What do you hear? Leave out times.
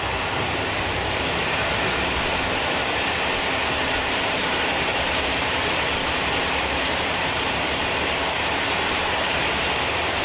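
Passenger car SPK32717 of a Taiwan Railway ordinary train running at about 50 km/h, most likely inside a tunnel: a steady, loud rushing roar of wheels on rail and moving air.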